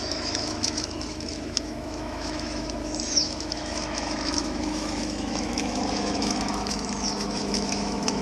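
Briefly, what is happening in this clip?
Crackling and rustling of plastic wrap being worked and tied around a breadfruit branch by hand, full of small clicks.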